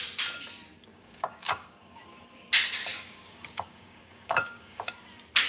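Metal kitchen tongs clinking and tapping against a glass mixing bowl while raw pork chops are turned in their seasoning. There are several sharp clinks, some ringing briefly, and a few short scraping bursts.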